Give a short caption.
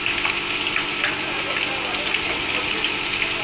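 Marinated fish pieces shallow-frying in hot oil in a pan: a faint, steady sizzle full of small crackles.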